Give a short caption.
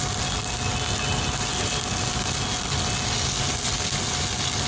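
Chopped garlic sizzling steadily in melted butter in a nonstick frying pan while being stirred with a silicone spatula, with a faint steady tone underneath.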